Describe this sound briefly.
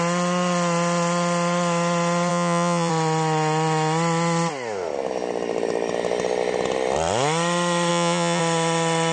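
Ported Husqvarna 272XP two-stroke chainsaw (about 72 cc) cutting at full throttle with the bar buried in a large log, holding a steady high pitch.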